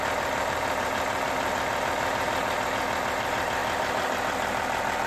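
Cummins N14 inline-six diesel in a Peterbilt 379 idling steadily, with a steady high tone running through it.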